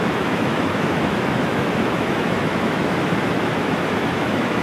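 Willow River white-water rapids rushing over the rubble and around the concrete pier of a removed dam, a steady, even rush of fast-flowing water.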